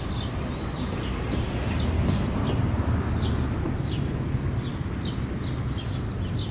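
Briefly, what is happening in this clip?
Outdoor park ambience.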